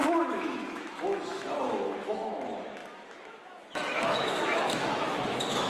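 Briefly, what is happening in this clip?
Live basketball game sound in a large gym: the ball bouncing on the hardwood court amid the voices of players and spectators, with the sound changing abruptly at several cuts.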